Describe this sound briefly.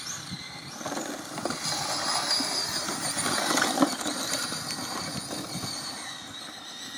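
Kyosho DRX RC rally car with a Castle 2650 kV brushless motor driving past: high-pitched motor whine over tyres scrabbling on loose dirt.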